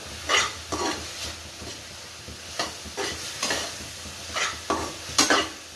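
Spatula scraping and stirring tomato-onion masala in a metal kadhai, irregular strokes about twice a second, over a steady sizzle of the mix frying in oil as the just-added spices are worked in.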